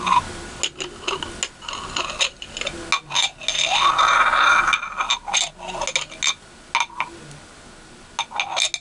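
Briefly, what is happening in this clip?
Fingernails tapping and scratching on ribbed glass candle jars: quick, irregular taps with a couple of longer scraping stretches along the ribs.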